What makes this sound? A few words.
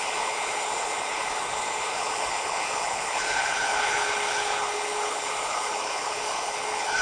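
router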